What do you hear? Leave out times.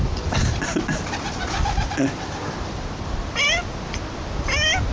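Domestic cat chattering and chirping in repeated short bursts of bleating, wavering calls, the excited chittering a cat makes while watching birds it cannot reach.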